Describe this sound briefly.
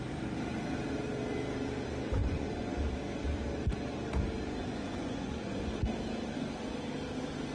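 Steady low mechanical hum.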